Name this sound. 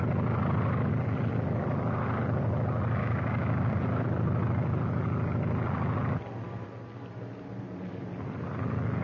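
airplane engine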